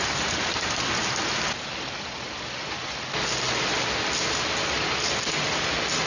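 Heavy rain pelting a car's roof and windows, a dense steady hiss with sharper splashes. It drops abruptly about one and a half seconds in and comes back louder about three and a half seconds in.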